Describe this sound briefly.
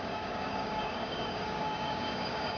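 Steel wheels of a Norfolk Southern maintenance-of-way train squealing against the rails as the train rolls slowly by.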